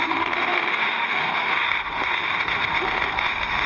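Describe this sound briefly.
A 2006 Yamaha YZF-R1 SP's inline-four engine running hard on a track lap.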